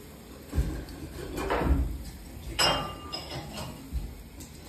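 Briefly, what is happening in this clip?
Chopsticks and a wooden spatula tapping and knocking on a shallow iron sukiyaki pan as beef slices are laid in. There are about seven short, sharp clicks and knocks spread through.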